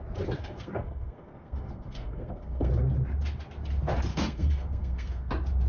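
Knocks and clanks of hand tools at work in a car's rear wheel arch over a low steady hum, with a sharp clink about three and a half seconds in.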